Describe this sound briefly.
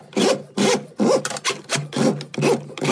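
A steady low hum.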